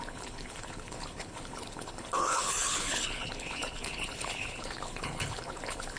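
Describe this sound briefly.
Coconut-milk fish curry simmering in an aluminium kadai, the gravy bubbling steadily as it thickens.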